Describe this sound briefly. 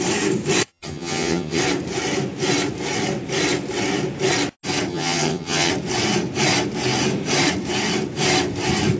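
A4 UV flatbed printer printing onto a slipper: the print-head carriage shuttles back and forth in a fast, even, repeating swish over a steady motor hum.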